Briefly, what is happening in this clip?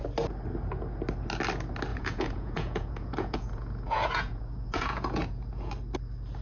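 A run of sharp clicks and light clatter of small hard objects being handled.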